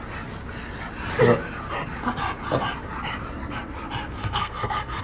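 French bulldog panting steadily, with one short, louder sound about one and a half seconds in.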